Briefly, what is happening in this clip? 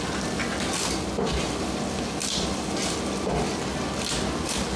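A red plastic spatula stirring and tossing soft, cooked noodles in a nonstick pot.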